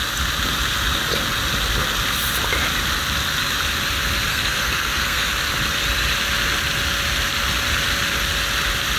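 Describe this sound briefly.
Steady rain falling on a pond's surface, an even hiss, with a low rumble underneath.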